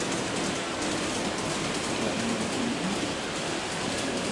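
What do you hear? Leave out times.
G-scale model train running on an overhead layout: a steady rattle of wheels on track with fine clicking, and faint voices in the background.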